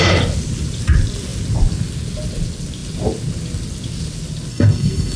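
Lobsters frying in a hot pan grill: a short loud hiss at the start that dies away within half a second, then faint sizzling with a few small crackles.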